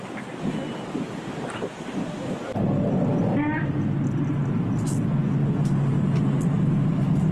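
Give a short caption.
Outdoor background noise.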